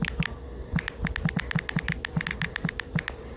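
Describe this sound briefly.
Typing on a smartphone's on-screen keyboard.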